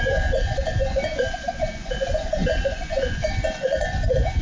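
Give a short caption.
Bells on a moving flock of sheep and goats clanking and jingling continuously, several bells of different pitches ringing together, over a low gusty rumble.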